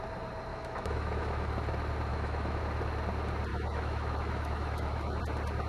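Cessna 172N's four-cylinder Lycoming engine and propeller running steadily at low power. About a second in, the drone becomes louder and deeper, then stays steady.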